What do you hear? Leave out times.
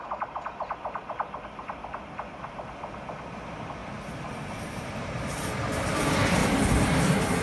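Train passing.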